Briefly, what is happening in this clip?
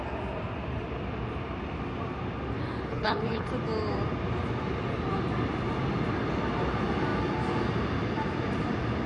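Steady rumble of a subway train in an underground station.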